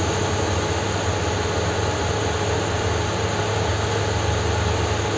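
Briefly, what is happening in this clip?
Liebherr R9200 mining excavator's diesel engine running steadily close by, a heavy, low sound with a faint steady whine above it.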